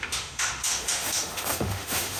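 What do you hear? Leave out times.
Bakery work noise: a series of light knocks and clatter from bread and tools being handled on the counter.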